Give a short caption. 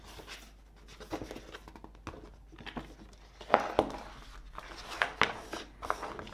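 Hands handling the paper, cardboard and plastic contents of a CD album box set: irregular rustling, sliding and light knocks of card and paper.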